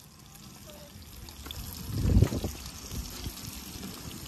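Steel ladle stirring and sloshing the boiling broth of shrimp and squid in a cast-iron cauldron, with liquid pouring and trickling off the ladle. A brief low rumble stands out about halfway through.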